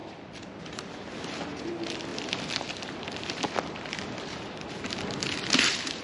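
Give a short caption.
Newspaper wrapping being torn, crumpled and pulled off by hand: a steady rustle broken by frequent sharp crackles and tears.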